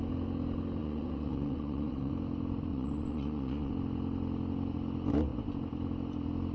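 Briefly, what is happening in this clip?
Motorcycle engine idling steadily amid close street traffic.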